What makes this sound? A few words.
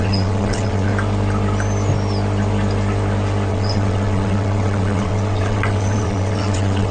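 room tone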